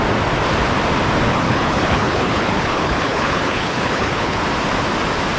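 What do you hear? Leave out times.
Steady wash of surf breaking on a sandy beach, with wind.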